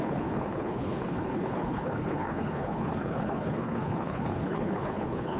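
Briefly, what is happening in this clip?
Steady background noise of a busy harbour.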